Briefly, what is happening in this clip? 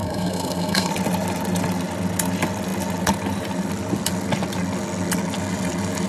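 Raw meat chunks being stirred with a wooden spatula in a large metal pot of hot spiced oil: a steady sizzle with scattered clicks and knocks of the spatula against the pot.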